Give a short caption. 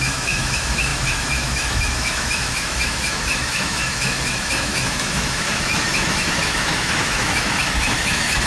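LEGO model 2-8-0 steam locomotive running on plastic LEGO track.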